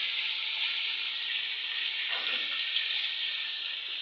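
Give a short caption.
Chicken curry with its spices frying in hot oil in a pot, a steady sizzle that starts loud and eases off a little.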